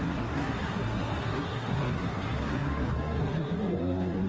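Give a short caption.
Steady road traffic noise from a busy street.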